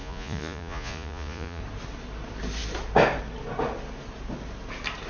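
A man breathes in and lets out a short "ah" about midway, with a smaller vocal sound just after, over a low steady hum.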